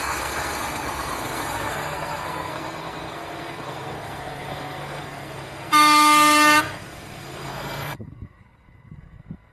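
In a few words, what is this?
truck convoy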